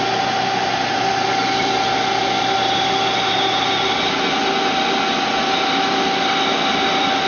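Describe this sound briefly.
Grizzly G0602 metal lathe running with a steady high whine while a boring bar cuts a recess into a spinning aluminum part.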